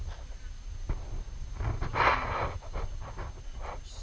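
Bee smoker's bellows squeezed, giving one breathy puff of air and smoke about two seconds in and a shorter hiss at the end, over light knocks of handling and a low steady rumble.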